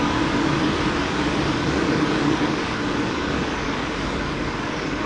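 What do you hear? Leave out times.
Madrid Metro Serie 8400 electric train running along the platform, its motors whining in rising and falling pitch sweeps over a steady rumble.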